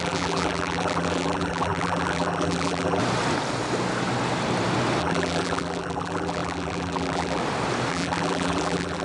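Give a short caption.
Steady rush of water churned along the hull of a large cargo ship passing close by, with the ship's low engine drone underneath.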